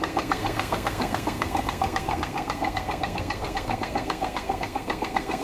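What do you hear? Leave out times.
Small PM Research glass-cylinder Stirling engine running under load, driving a model Baker fan through a string belt: a rapid, even mechanical clatter from its piston and crank.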